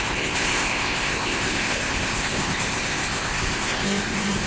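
Steady outdoor background noise, an even hiss and rumble, with faint voices in the background about four seconds in.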